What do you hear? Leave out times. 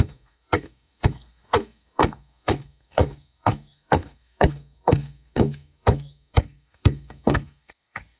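Repeated sharp strikes of a hand tool on wood.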